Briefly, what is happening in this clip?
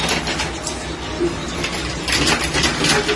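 Metal coins clinking and rattling in a coin-pusher arcade machine as they drop in and tumble over the sliding shelves, many small clicks throughout over a steady low hum.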